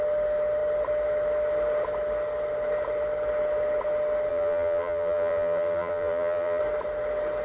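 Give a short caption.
WWV time signal station on 25 MHz received in AM on an ATS-25 DSP shortwave receiver.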